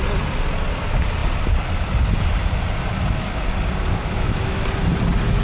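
Wind rumbling on a handheld camera's microphone during a walk, with a faint steady hum joining in the second half.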